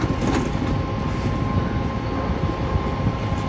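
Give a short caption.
Steady machine hum with a thin, constant high whine over a low rumble, and a few scattered light clicks and knocks.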